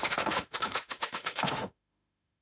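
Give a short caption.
A wooden board being hand-sanded with a sanding block in several long runs of rough rubbing, after a few scattered scrapes and taps.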